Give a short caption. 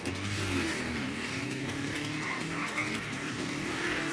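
A classic muscle car and a motorcycle racing around at close range, their engines revving up and down repeatedly.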